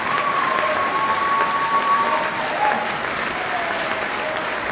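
Audience applauding a concert hall performance with steady clapping. A few drawn-out calls from the crowd rise over it, one held for about two seconds near the start.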